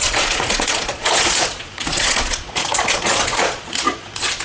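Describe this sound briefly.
Trading-card packs being handled: plastic wrappers crinkling and rustling in an irregular run of crackles, with cards shuffled in the hand.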